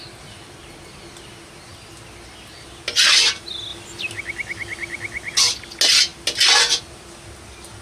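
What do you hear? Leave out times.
Metal kitchen utensils clinking and scraping against cookware in four short bouts.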